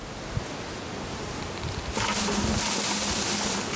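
A honeybee swarm being shaken off leafy branches into a plastic bucket: about two seconds in comes a sudden rustle of leaves with a steady buzzing of disturbed bees, which slowly fades.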